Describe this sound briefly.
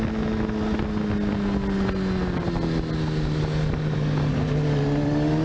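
Sport motorcycle engine heard from on board, its pitch climbing under acceleration and falling as it slows for the bends.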